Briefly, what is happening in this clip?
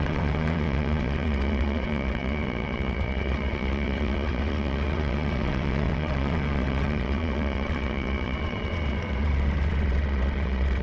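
Triumph Tiger 1050's three-cylinder engine running under way, its pitch rising and falling several times, over heavy low wind rumble on the microphone.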